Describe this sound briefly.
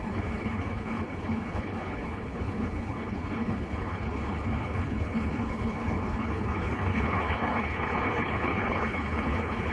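President Lincoln II+ CB radio on channel 19 AM receiving a weak, noisy transmission: steady hiss with a voice buried too deep to follow.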